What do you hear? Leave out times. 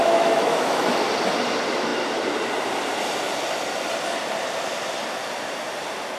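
A JR Central 313 series electric train pulling into the platform and braking: its motor whine falls steadily in pitch as it slows.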